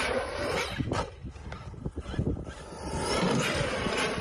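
Traxxas Sledge RC monster truck's brushless electric motor whining as it is throttled while the truck flies through the air off a ramp, the whine swelling loudest near the end. A sharp knock about a second in.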